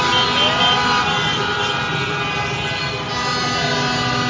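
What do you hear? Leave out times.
Many car horns honking in long, overlapping blasts over a crowd's voices.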